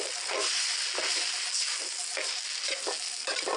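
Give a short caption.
Chopped medu vada pieces and vegetables sizzling in a steel wok.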